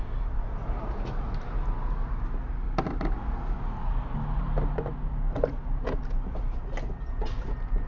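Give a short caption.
Plastic housing of a Tesla Wall Connector being handled and pushed onto its wall mount.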